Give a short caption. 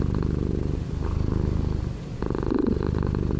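Domestic cat purring steadily and close.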